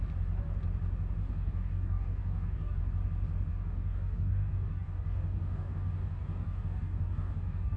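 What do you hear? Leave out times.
Ford F350 Super Duty pickup's engine running steadily at low revs as the truck manoeuvres slowly, a deep continuous rumble.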